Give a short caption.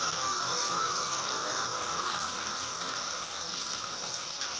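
Steady rush of water from a running tap.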